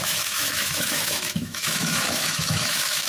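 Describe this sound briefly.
Clear plastic stretch wrap being pulled, torn and crinkled off a cardboard box, in irregular bursts of rustling with short pauses between them.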